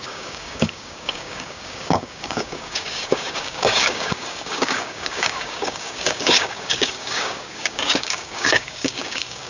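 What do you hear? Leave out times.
Stones and a small spade knocking against the stones of a clay-and-stone stove base.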